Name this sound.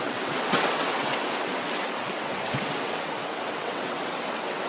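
ocean waves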